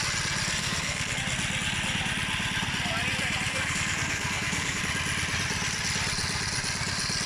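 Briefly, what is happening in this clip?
212cc single-cylinder four-stroke small engine on a long-tail kayak motor, running steadily and loudly.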